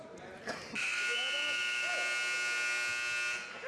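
Gym scoreboard buzzer sounding once, a steady, loud electric buzz of about two and a half seconds starting about a second in, signalling the end of the wrestling period.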